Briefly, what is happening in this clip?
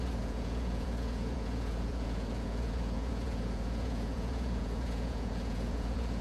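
Steady low background hum with a few faint steady tones over it, unchanging throughout; no sound from the canvas tilting is heard.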